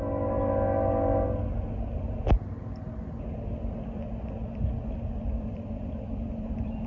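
Multi-chime air horn of an approaching CSX GE ES40DC locomotive sounding a held chord, cutting off about one and a half seconds in. A single sharp click follows, then the low rumble of the train running toward the crossing.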